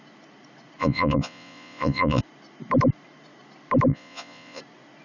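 Computer mouse clicking about eight times, sharp clicks, some in quick pairs, coming irregularly while the document is navigated, over a faint steady hiss with a thin high tone.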